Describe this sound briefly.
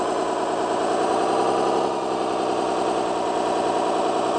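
Electric 1/14-scale Stahl/Liebherr 742 RC hydraulic bulldozer running as it pushes a pile of dirt: a steady mechanical hum-whine from its battery-driven hydraulic pump and drive.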